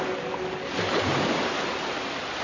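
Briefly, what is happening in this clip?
Sea waves washing onto a beach.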